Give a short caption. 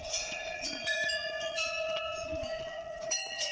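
Metal temple bells rung over and over by many hands, their overlapping ringing tones renewed by frequent strikes.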